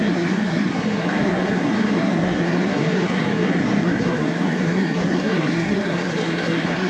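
John Deere 6620 combine running steadily, heard from inside its cab, while its unloading auger empties shelled corn into a truck.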